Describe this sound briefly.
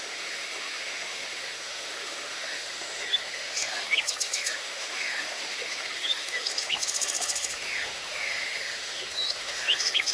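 Small birds chirping and calling in short scattered bursts over a steady rush of running water.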